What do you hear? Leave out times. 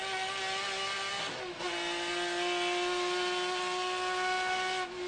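Ford-Cosworth GAA naturally aspirated V6 of a Ford Capri 3100 RS race car at high revs.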